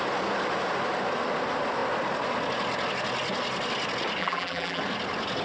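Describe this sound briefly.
A Class 45 'Peak' diesel-electric locomotive's Sulzer twin-bank 12-cylinder engine running under power as the locomotive passes slowly with its train.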